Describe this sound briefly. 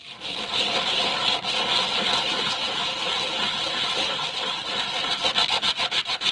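Crumbled naphthalene (mothball) pieces being scraped and ground into powder under a hand on a board.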